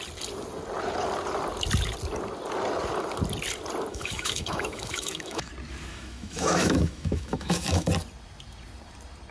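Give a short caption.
Water sloshing and splashing as hands swish pomegranate seeds around in a plastic basin of water to rinse them.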